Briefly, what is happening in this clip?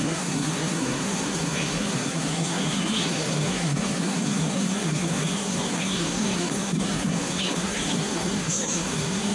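Outdoor background with scattered short, high bird chirps over a faint steady hiss.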